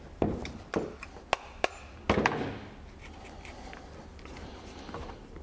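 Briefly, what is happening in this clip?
Small plastic mallet knocking on the casing of a Hitachi starter motor from a 2004 Honda BF40 outboard to knock it apart.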